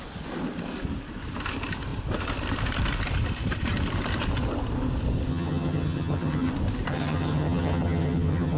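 Wind buffeting the camera microphone while the mountain bike rolls along a dirt trail, growing louder as the bike gathers speed. Tyre rumble runs under it, with scattered clicks and rattles from the bike over bumps.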